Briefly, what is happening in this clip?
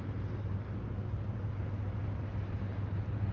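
Steady low engine drone of an inland container barge passing on the river, heard from the bank.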